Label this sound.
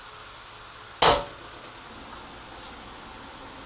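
glass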